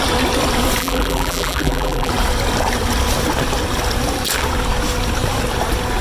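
Shallow creek water splashing and trickling around the wheels of a 1/10 scale WPL D-42 RC van as it drives slowly through it. A single sharp click about four seconds in stands out above the steady water noise.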